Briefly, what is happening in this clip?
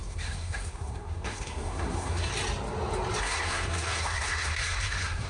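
Clicks and knocks of an electrical plug and cord being handled and pushed into a wall outlet, over a steady low hum.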